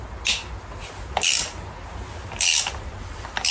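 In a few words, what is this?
ratchet wrench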